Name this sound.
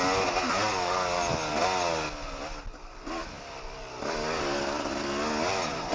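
dirt bike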